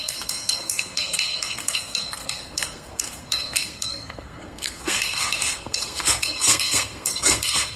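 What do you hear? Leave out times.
Chopsticks tapping and scraping against a ceramic rice bowl as the last rice is scooped out. The taps come in long rapid runs of sharp clicks, with a few single knocks between.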